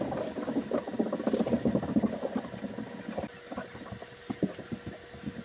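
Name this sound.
leather strap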